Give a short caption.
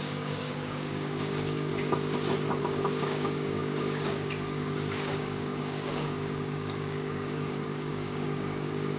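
Steady low hum of an aquarium pump, with the bubbling of heavy aeration in the tank and a few sharp clicks.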